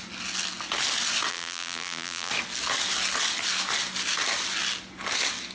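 Hand-twisted pepper grinder crushing whole black peppercorns: a run of gritty crunching strokes, about two a second, as the grinder head is turned back and forth.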